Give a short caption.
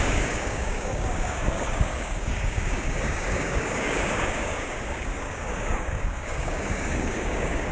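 Small sea waves breaking and washing up a sandy shore.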